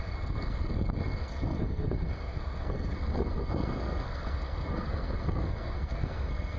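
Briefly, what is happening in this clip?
Diesel-electric locomotives idling with a steady low rumble, mixed with wind buffeting the microphone.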